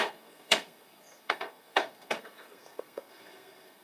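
Handling noise at an electrical breaker panel: a string of irregular sharp clicks and taps from tools and wiring being worked, the first the loudest.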